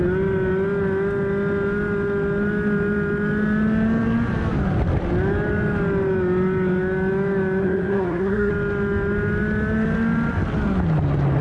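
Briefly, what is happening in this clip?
A Focus midget race car's four-cylinder Ford Focus engine running hard, heard from on board the car.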